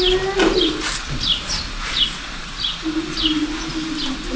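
Chicks peeping over and over, short falling peeps about two a second, with a lower drawn-out call near the start and again from about three seconds in.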